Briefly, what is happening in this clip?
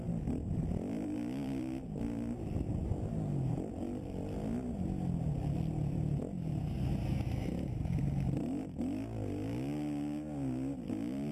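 Motocross bike engine ridden hard, close up from the rider's own machine, its revs rising and falling again and again with short breaks as the throttle is opened and shut, under a constant rush of wind and track noise.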